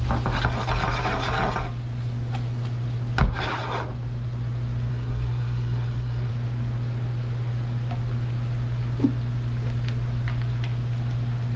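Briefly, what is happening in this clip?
Diced onions and butter sizzling gently in a nonstick frying pan over a steady low hum.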